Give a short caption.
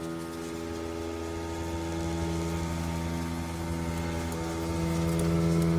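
Kitamura HX400G horizontal machining center face-milling a block of 1045 cold-finished steel with a 2-inch, five-insert shell mill at 1000 RPM and 35 inches a minute.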